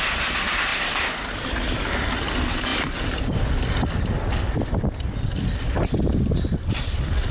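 Bicycle tyres rolling over the metal grating deck of a steel suspension bridge: a steady low rumble with short clanks as the wheels cross the deck's cross-members.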